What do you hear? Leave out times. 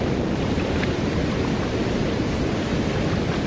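River water rushing steadily, a dense continuous roar of flowing water.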